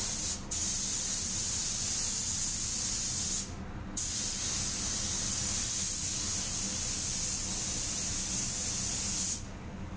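Compressed-air paint spray gun hissing steadily as the final coat goes on. The trigger is let off briefly about half a second in and for about half a second around three and a half seconds in, then released near the end. The paint booth's ventilation hums steadily underneath.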